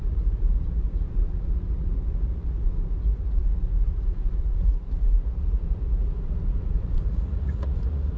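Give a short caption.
Steady low in-cabin rumble of a Kia Optima SW estate on the move: road and tyre noise over its 1.7 CRDi four-cylinder turbodiesel.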